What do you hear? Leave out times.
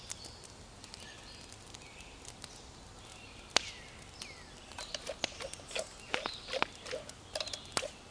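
Wood campfire crackling with scattered sharp pops and clicks.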